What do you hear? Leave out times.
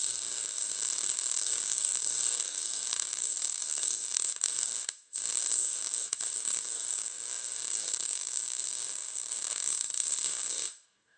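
Lincoln 140 MIG welder's arc crackling steadily while welding steel, in several long runs with a few brief breaks where the trigger is let off.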